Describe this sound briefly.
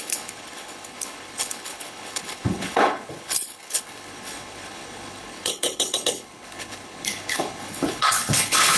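Kitchen clatter of utensils and dishes: scattered knocks and clinks.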